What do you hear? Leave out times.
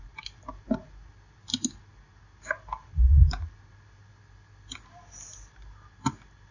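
Computer mouse clicking at irregular intervals, about a dozen sharp clicks with some quick double clicks, as items in a software tree are selected.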